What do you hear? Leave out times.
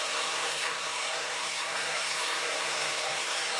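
Angle grinder running continuously, its disc grinding the paint off a sheet-metal toolbox, with a steady motor whine over the scraping noise.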